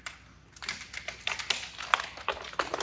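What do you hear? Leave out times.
Tesla Cybertruck tonneau cover being rolled up by hand, its extruded slats clicking and clattering against each other in quick, irregular knocks that grow louder as the roll builds.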